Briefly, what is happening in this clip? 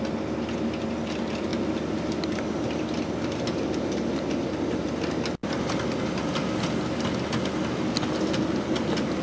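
HO scale model freight train rolling along its track: a steady motor hum with rapid fine clicking of the wheels over the rail joints.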